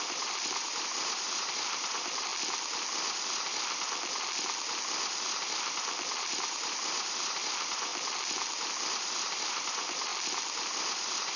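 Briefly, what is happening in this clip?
Fine sand pouring through an hourglass in a steady, even hiss with no breaks.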